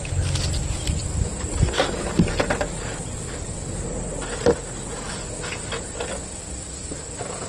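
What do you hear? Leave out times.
Metal aviation snips cutting 1/8-inch stainless steel screen.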